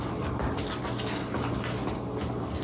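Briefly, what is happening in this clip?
A small dog moving about on carpet, with scattered light clicks and taps.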